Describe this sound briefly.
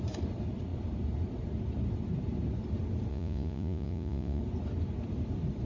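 Steady low rumble of a car heard from inside its cabin.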